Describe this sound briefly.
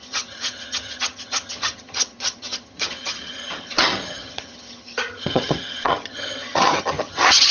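Wooden sole of a transitional hand plane rubbed back and forth on 80-grit sandpaper to flatten its scooped bottom.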